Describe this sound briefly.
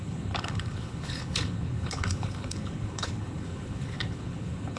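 Irregular light clicks and taps as fried spring rolls are picked off a glass plate and packed into a plastic food container, over a low steady background hum.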